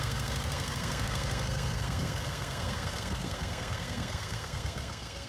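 John Deere 430T tractor's two-cylinder engine running steadily, then about two seconds in dropping to a slower, uneven idle and growing steadily quieter.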